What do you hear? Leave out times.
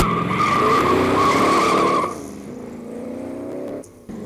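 A car pulls away hard.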